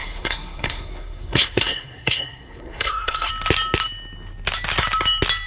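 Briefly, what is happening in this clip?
Rifle shots fired in quick strings, with steel plate targets ringing in short bell-like tones as they are hit.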